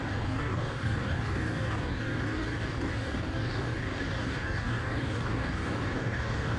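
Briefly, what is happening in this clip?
Onboard sound of a small clone-engine racing car running at race speed: a loud, steady engine drone at an even pitch, with rushing noise over it.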